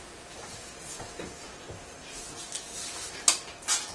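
Sheets of paper rustling as they are handled and turned over on a desk, with two short sharp sounds near the end.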